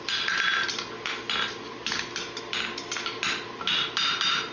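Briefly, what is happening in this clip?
Hand hammer striking a red-hot steel draft horseshoe on the anvil horn to turn the shoe's lateral branch.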